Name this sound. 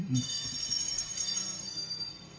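bell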